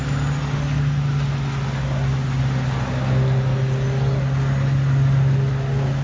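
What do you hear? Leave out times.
Precision Husky Progrind 5100 tub grinder running under load, grinding brush, its CAT 3412E V12 diesel giving a steady low drone, mixed with a tracked loader's engine working alongside.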